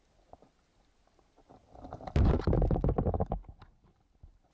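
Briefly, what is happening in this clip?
Underwater spearfishing sounds.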